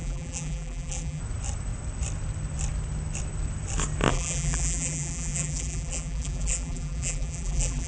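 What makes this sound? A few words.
pager motor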